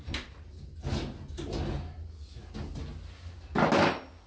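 Knocks and clatter of things being handled, with one much louder clunk about three and a half seconds in.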